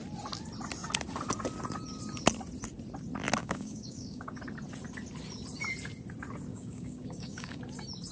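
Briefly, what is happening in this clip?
Birds chirping now and then over a steady low outdoor hum.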